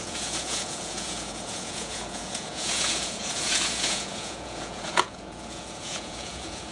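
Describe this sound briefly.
Plastic packing wrap crinkling and rustling in irregular bursts as it is handled and pulled out of a cardboard box.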